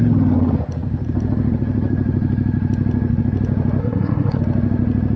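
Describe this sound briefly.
Ducati XDiavel S's 1262 cc V-twin running.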